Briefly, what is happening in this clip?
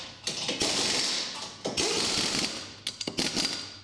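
Scattered knocks as a golf cart wheel is hung on the hub.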